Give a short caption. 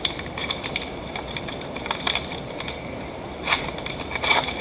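Foil wrapper of a Mosaic football hobby pack being handled and torn open.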